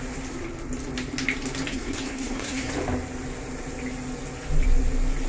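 Water spraying steadily from an electric shower head onto tiles, a continuous hiss with scattered splashes. There is a brief low rumble near the end.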